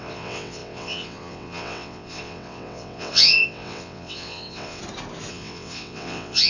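A bird calling twice, about three seconds apart: short, loud calls that sweep sharply upward and level off. A few fainter chirps and scattered faint ticks sit over a low steady city background.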